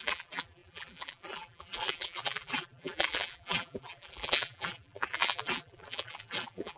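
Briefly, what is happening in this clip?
Thick slime being pressed and squeezed by hand, giving off dense runs of crackling, crinkling pops. The crackling comes in bursts.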